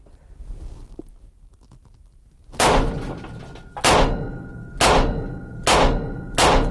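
Five shots from a 2-inch stainless Taurus .357 Magnum snub-nose revolver firing .38 Special rounds, starting about two and a half seconds in and coming roughly a second apart. Each shot rings on in the small room.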